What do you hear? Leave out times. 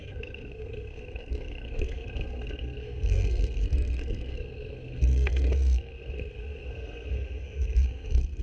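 Wind buffeting and road rumble picked up by a camera on a moving bicycle, steady throughout.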